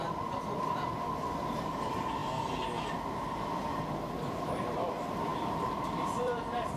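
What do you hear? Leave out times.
Inside a moving SMRT Kawasaki C151B metro car: the steady rumble of the wheels on the rails with the whine of the traction equipment.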